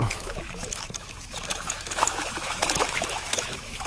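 Water splashing and trickling, with many small clicks and knocks scattered throughout, as a just-caught redfish is handled at the water's edge of the boat.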